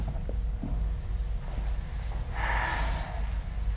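Steady low hum of room tone, with one short breathy rush of noise, lasting under a second, about two and a half seconds in.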